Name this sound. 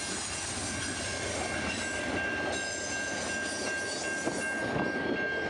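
crossing bell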